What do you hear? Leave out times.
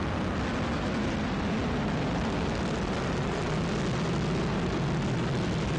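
SpaceX reusable test rocket stage's engine firing during a vertical takeoff test flight: a loud, steady, unbroken roar.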